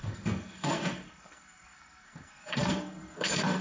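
Metal hand tools clattering and knocking as someone rummages for a drift or punch: a few knocks at the start and about a second in, then a louder cluster near the end.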